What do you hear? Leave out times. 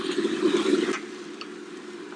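Steady hum of a running induction cooktop.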